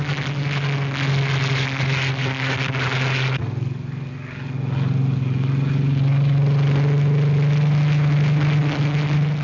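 Four-engined propeller aircraft flying low overhead, its engines giving a steady drone. The sound changes abruptly just under three and a half seconds in, dips briefly, then swells back up.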